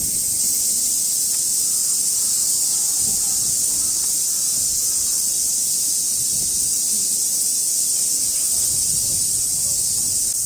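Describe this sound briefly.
A steady, high-pitched chorus of summer cicadas buzzing without a break.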